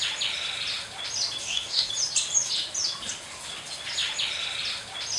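A flock of small aviary finches chirping, with many short, high calls overlapping one another.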